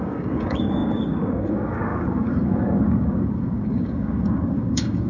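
Steady low outdoor rumble, with a short high-pitched chirp about a second in and a few sharp clicks near the end.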